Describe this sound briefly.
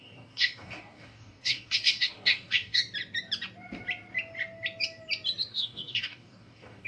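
Long-tailed shrike (pentet) singing.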